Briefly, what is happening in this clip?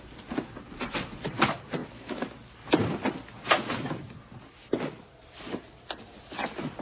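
Boxes and stored belongings being rummaged through and shifted by hand.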